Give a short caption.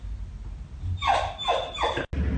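Boxer dog whining in several runs of high-pitched, wavering cries.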